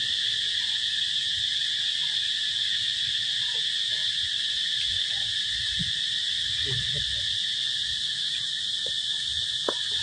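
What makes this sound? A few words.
insects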